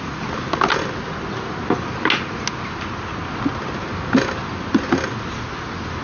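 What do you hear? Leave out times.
Screwdriver working on the plastic housing of a 40-volt lawnmower battery pack as it is opened: scattered small clicks and knocks of metal tool and plastic.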